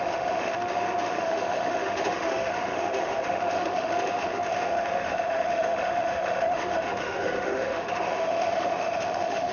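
Drill press running steadily with a constant hum while a 5 mm twist bit drills a pilot hole in 40x40 steel square hollow tube.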